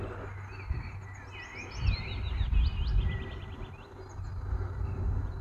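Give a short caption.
Wild songbirds calling and singing.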